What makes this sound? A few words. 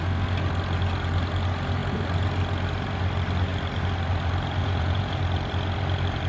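tractor engine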